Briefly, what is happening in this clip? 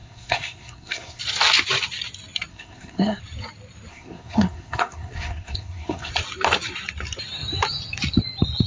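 Long-tailed macaques with infants: scattered faint crackles and rustles, like dry leaves being moved.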